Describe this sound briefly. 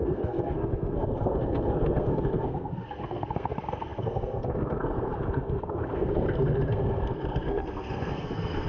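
Underwater noise around a diver working the sea floor.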